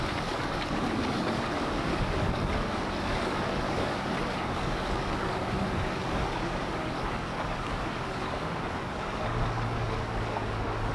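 Motorboat engine running on the water, a low steady drone that grows stronger about nine seconds in, with wind rushing on the microphone throughout.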